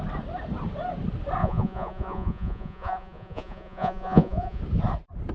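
A dog barking repeatedly in short, quick barks, with wind rumbling on the microphone and a few sharp knocks in the second half.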